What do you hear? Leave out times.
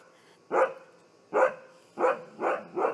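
Siberian husky barking an alarm.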